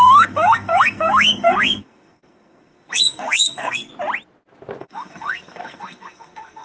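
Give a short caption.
Guinea pig wheeking.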